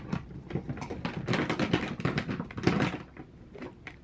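Cat eating dry kibble from a dish right at the microphone: a fast, irregular run of crisp crunches and clicks, loudest through the middle.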